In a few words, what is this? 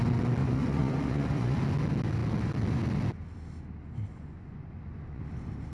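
motorcycle engine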